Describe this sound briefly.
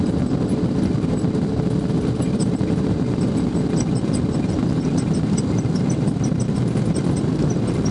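Cabin noise of a Lockheed L-1011 TriStar climbing out after takeoff: the steady, loud rumble of its Rolls-Royce RB211 turbofans at climb power, mixed with the rush of air past the fuselage, heard from inside the cabin.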